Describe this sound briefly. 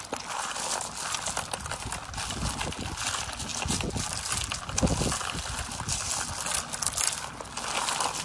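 Hands stirring and scooping through a heap of plastic dice, small plastic toys, foil-wrapped chocolates and folded paper stars: a dense, continuous clattering of plastic pieces with crinkling of foil.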